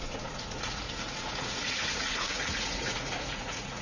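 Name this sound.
deep frying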